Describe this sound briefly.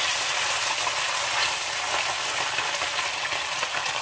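Shredded steamed tuna frying in hot oil in a pan.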